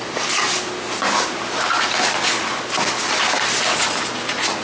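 Cardboard CD box set being handled and unpacked: light rustling, scraping and a scatter of short taps and clicks as the box and its contents are moved.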